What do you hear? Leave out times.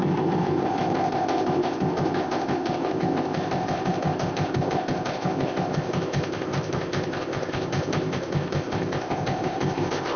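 CNY portable computerized embroidery machine stitching a design: a rapid, even needle clatter over a motor whine.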